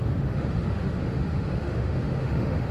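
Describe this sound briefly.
Steady rumble and rush of a OUIGO TGV high-speed train running at speed, heard inside the passenger car: wheel and track roar with air noise, unbroken and even throughout.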